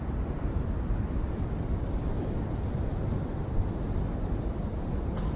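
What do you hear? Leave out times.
Ocean surf washing over a rocky shoreline: a steady, dense low rumble.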